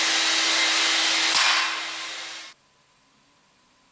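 Steady rushing noise with a low hum, like a fan or machinery running. A sharp click comes about one and a half seconds in, then the sound fades out to near silence.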